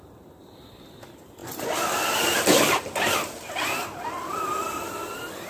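Traxxas TRX-4 RC crawler driving through deep snow: its electric motor and gears whine, the pitch rising and falling with the throttle, over the noise of the tires churning snow. It is loudest from about one and a half to three and a half seconds in, then fades as the truck moves away.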